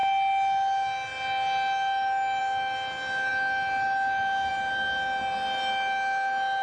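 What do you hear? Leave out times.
Federal Signal 2001-SRN rotating mechanical siren sounding the Alert signal: one loud steady tone that holds its pitch. Its loudness swells and dips as the rotating horn turns toward and away.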